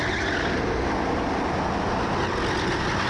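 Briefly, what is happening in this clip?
Racing go-kart heard onboard while driven at speed: a loud, steady drone and rumble that shifts a little in pitch through the corners.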